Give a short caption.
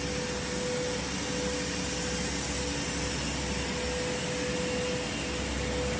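Steel bar polishing and grinding line running: a steady mix of hiss, low hum and a constant whine.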